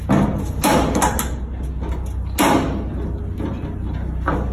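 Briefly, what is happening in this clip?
Side gas burner of a Brinkmann 3251 grill being lit: several sharp clicks from the push-and-turn igniter knob.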